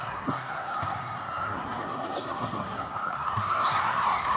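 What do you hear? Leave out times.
Volleyball rally in a large hall.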